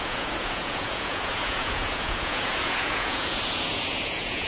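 Steady rushing of a waterfall hidden in the forest.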